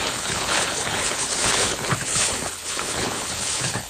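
Plastic bag rustling and crinkling as it is handled and pulled open to unwrap an item, a continuous crackly rustle.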